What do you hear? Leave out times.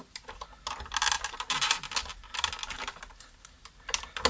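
Hard plastic clips and housing of a Nespresso CitiZ coffee machine clicking and rattling as they are worked loose by hand.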